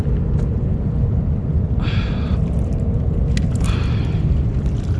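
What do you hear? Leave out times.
Steady low rumble of wind buffeting the microphone.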